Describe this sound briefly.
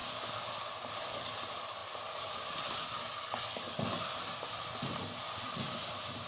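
Raw chicken pieces sizzling steadily in hot oil with sliced onions in a frying pan, stirred with a wooden spoon that knocks and scrapes against the pan now and then.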